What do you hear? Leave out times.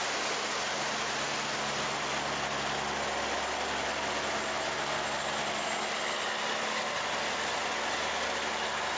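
Fast water rushing and churning along a loaded steel cargo barge's hull as it pushes through an open sluice gate against a strong current. The barge's engine hums steadily underneath.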